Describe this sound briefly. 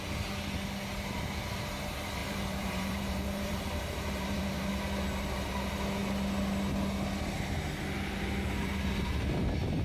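2TE116U twin-section diesel locomotive with its 5D49 diesel engines running under load as it hauls a train of tank cars, a steady low hum and rumble that grows louder as it approaches.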